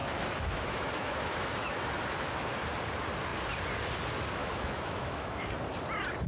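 Sea surf washing against the foot of the cliffs, with wind, and a few short seabird calls over it, more of them near the end. A loud low buffet on the microphone comes about six and a half seconds in.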